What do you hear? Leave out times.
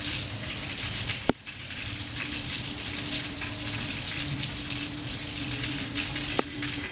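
Steady rain falling.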